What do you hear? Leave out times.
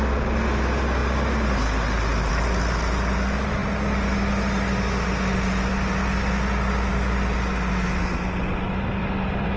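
Skid steer's engine running steadily with a deep rumble and a steady droning hum whose pitch shifts slightly now and then.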